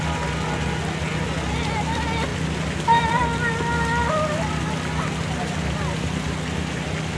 W 40th St, New York, NY, USA - Josephine Shaw Lowell Memorial Fountain
Sounds of water and kids running around the Josephine Shaw Lowell Memorial Fountain, Bryant Park.